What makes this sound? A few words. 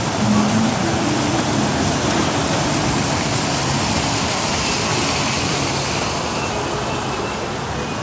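waterfall fountain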